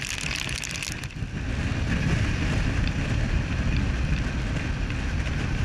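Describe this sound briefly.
Riding sound from a Suzuki V-Strom 650 on a wet road: wind buffeting the microphone.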